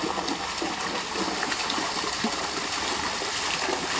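Steady splashing and washing of shallow seawater.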